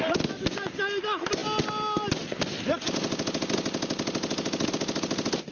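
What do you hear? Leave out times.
Sustained automatic fire from a belt-fed machine gun.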